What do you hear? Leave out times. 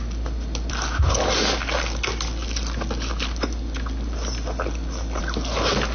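A person chewing a mouthful of bacon cheeseburger close to the microphone.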